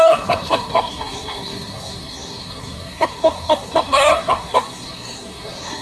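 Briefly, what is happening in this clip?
Chicken cackling 'petok-petok'.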